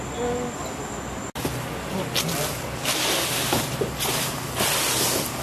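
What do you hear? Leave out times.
Outdoor ambience: a steady high insect drone with a couple of sharp clicks.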